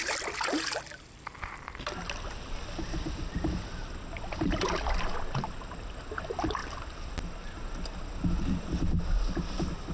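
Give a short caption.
Water and handling sounds aboard a kayak.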